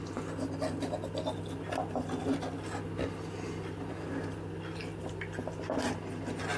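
Knife blade scraping around the rim of an opened Fray Bentos pie tin, working the pastry lid loose from the metal. Faint scratchy rubbing with a few light clicks, the sharpest about six seconds in, over a low steady hum.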